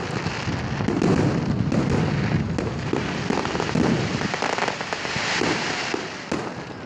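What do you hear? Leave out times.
Aerial fireworks shells bursting overhead.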